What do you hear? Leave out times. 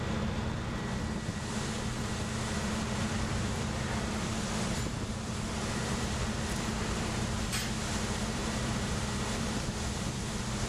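Large artificial waterfall starting up: water begins pouring from the top of a scaffold tower into the harbour, a steady rushing of falling water, with wind on the microphone.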